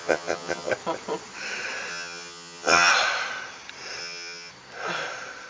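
A quick run of light clicks and taps as a bolt is fiddled into its hole on the brake backing plate. Then a person breathes hard with the effort: a loud, sharp exhale about three seconds in and a fainter one near the end.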